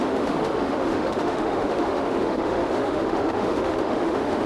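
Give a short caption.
A steady, loud rush of riding noise from a motorbike at road speed, engine and wind over the microphone blended together, unchanging throughout.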